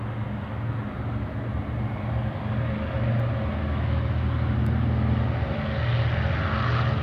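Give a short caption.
A Consolidated PBY-5A Catalina's two Pratt & Whitney R-1830 Twin Wasp radial engines run with spinning propellers as the amphibian rolls along the runway. The sound grows steadily louder as it comes nearer.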